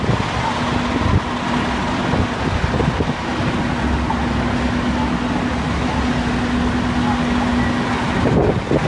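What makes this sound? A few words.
fire truck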